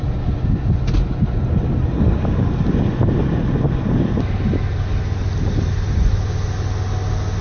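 A boat engine running steadily while the bow pushes through pack ice, with ice floes grinding and knocking against the hull and one sharp knock about half a second in. Wind buffets the microphone.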